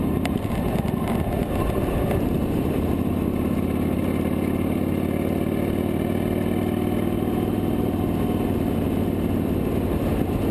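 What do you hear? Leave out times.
Victory High Ball's big V-twin engine running steadily at cruising speed, heard from the handlebars, its pitch shifting a little now and then.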